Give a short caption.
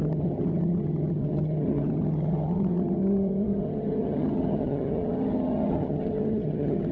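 Ferrari F430's V8 running through a Tubi cat-bypass exhaust, heard from inside the cabin while driving. Its note climbs and falls with the throttle and drops at gear changes.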